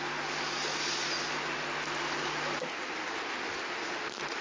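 Ambience of a large hall with a seated audience: a steady faint hiss under a low hum. The hum stops with a click about three seconds in, and a brief rustle or cough comes near the end.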